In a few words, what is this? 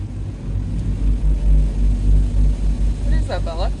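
car wash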